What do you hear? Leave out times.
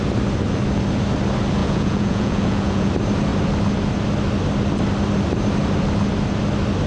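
The supercharged Rotax 300 engine of a 2022 Sea-Doo RXP-X at wide-open throttle on a top-speed run.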